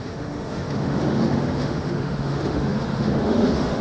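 Birds calling outdoors, short high chirps scattered throughout, over a steady low hum and an even background rush.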